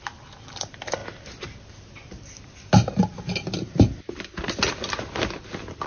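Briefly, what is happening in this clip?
Lunch-box packing sounds: after a quiet start, clicks and a clatter of knocks as lids are fitted onto a stainless thermal food jar and a lunch box.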